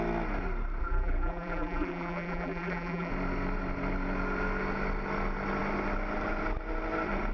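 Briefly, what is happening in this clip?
Stock 2008 Triumph Daytona 675's three-cylinder engine at full track speed, revs rising and falling through gear changes and corners.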